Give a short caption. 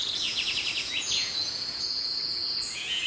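Songbirds singing in woodland: a run of short, high, trilled phrases one after another, over a faint steady background noise.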